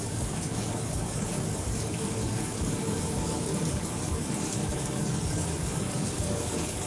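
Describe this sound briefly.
Water running in a steady, unbroken stream.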